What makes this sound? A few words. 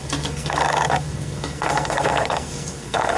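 handling noise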